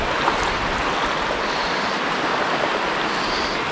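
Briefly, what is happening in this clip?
Shallow river riffle rushing over a cobble bed, a steady even wash of moving water.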